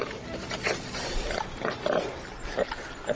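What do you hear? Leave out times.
Warthog giving several short distress cries, scattered through, as a lioness holds it down.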